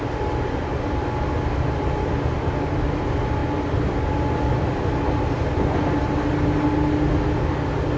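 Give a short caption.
Seibu 2000 series electric train (set 2083F) running, heard from inside the car above its line breaker.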